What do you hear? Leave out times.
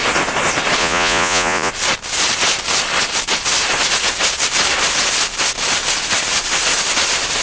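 Small youth-class ground firework burning with a continuous hiss and a dense, irregular crackling and popping, a rapid run of sharp cracks like a string of tiny shots.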